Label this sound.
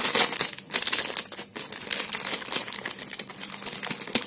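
plastic wrapper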